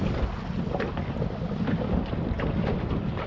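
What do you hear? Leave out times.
Wind buffeting the microphone over the rumble of water against a boat's hull, with a few faint clicks and taps scattered through it.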